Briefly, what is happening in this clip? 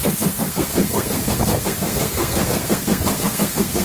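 Ivatt Class 4MT 2-6-0 steam locomotive working under steam, its chimney exhaust beating in a fast, even rhythm over the clatter of wheels on rail, heard from the cab.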